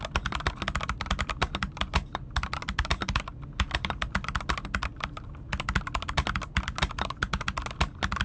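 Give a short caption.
Fast, continuous typing on a stock Akko 3084B Plus mechanical keyboard with Akko Jelly Purple tactile switches and ASA-profile keycaps.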